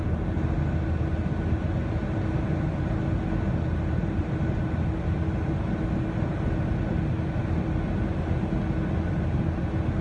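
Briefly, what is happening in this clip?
Steady cabin noise of a Boeing 737-800 in flight: its CFM56-7B turbofans and the airflow make a loud, even low rumble with a constant hum on top.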